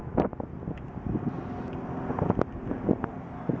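A steady low engine drone, joining about one and a half seconds in, under wind rumbling on the microphone, with a few short knocks.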